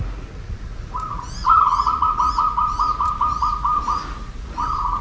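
Birds calling: a short run of notes just over half a second in, then a long quick series of repeated notes, about five a second, for a couple of seconds, and another short run near the end. Fainter high chirps sound above them.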